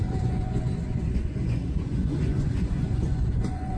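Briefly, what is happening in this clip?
Passenger coaches of a fast train rolling past close by: a steady heavy rumble of wheels on rail, with irregular sharp clicks as the wheels cross rail joints. A faint whine comes and goes a few times.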